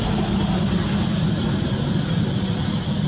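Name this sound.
car engine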